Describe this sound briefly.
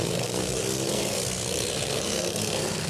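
Several racing lawn tractors' small engines running together as they lap the track. The engine pitch rises and falls as the machines pass by.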